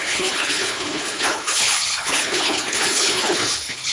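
Water splashing and wet fur being rubbed by hand as a husky is bathed, with louder splashes about one and a half and three seconds in.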